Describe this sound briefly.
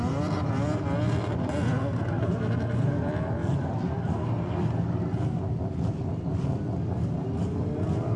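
Drift car's engine revving up and down over and over, its pitch sweeping up and down as the throttle is worked through the slide, with tyres squealing. A steady low drone runs underneath.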